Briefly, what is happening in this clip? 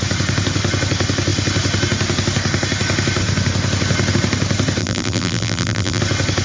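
Helicopter engine and rotor running steadily, heard on board: a constant hum with a fast, even beat.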